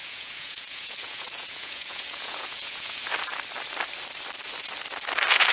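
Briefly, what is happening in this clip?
Knife chopping a green bell pepper on a plastic plate resting on a wooden stump.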